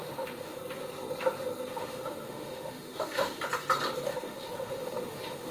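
Three-bladed cartridge razor scraping over a gel-lathered scalp in short strokes, with a quick cluster of scratches a little past the middle, over a steady low hum.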